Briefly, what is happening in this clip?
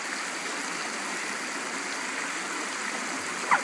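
Shallow stream rushing steadily over a rock ledge.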